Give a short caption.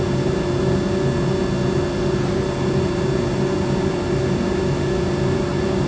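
Motors of a Woodmizer MP360 four-sided planer starting one after another.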